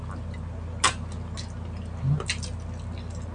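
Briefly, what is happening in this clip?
Wet mouth sounds of eating spicy chicken feet in sauce: sucking and sharp lip smacks.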